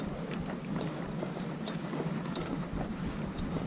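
Mountain bike riding over a dirt forest trail: steady tyre rumble and wind noise on the camera microphone, with scattered clicks and rattles from the bike over the ground.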